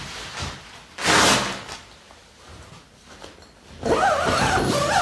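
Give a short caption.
Fishing gear being handled and shifted on a table.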